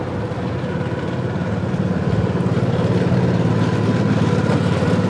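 Go-kart's small engine running steadily as the kart drives round the track, a buzzing drone that grows a little louder.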